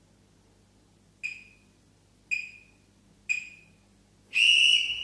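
Workout interval timer counting down: three short beeps a second apart, then one longer, louder beep at the same pitch, marking the end of the work interval.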